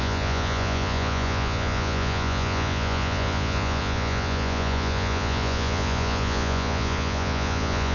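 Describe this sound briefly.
Fire truck engine running at a steady speed with a constant low hum, driving its pump to feed the fire hoses.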